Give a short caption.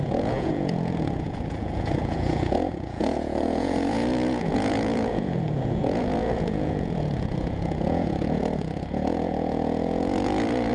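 Motocross bike engine revving hard and dropping away again and again as the rider accelerates, shifts and backs off around the dirt track, heard through an onboard camera with wind noise.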